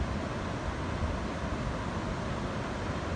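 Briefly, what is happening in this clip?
Gusty wind buffeting the microphone over a steady rush of water from the typhoon-swollen river.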